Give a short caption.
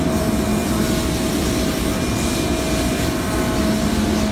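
CNC milling machine cutting a metal boat propeller under flood coolant: a steady machining drone with a constant whine from the spindle and cutter, over the hiss of coolant spray.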